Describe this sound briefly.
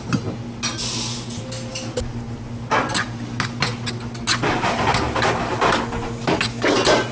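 Dishes, bowls and metal utensils clattering and clinking in a busy restaurant kitchen.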